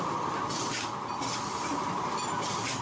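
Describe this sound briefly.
Automatic pouch form-fill-seal packing machine running.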